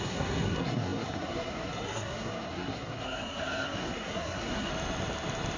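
Traxxas E-Maxx electric RC monster truck driving on asphalt, heard from its onboard camera: a steady rush of tyre and wind noise with a faint motor whine that drifts a little in pitch.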